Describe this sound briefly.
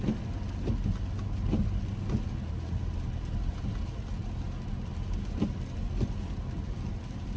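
Car cabin on a rainy drive: a steady low rumble of engine and tyres on the wet road, with scattered taps of raindrops hitting the windshield.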